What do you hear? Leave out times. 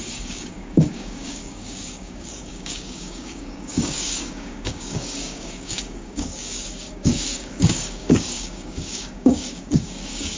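Black stretch-mesh fabric rustling as hands lift, spread and fold a garment on a table. A few soft thumps break in.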